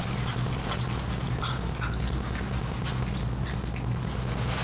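Pomeranian eating from a plate: faint chewing and light clicks of its claws on a wooden floor, over a steady low hum.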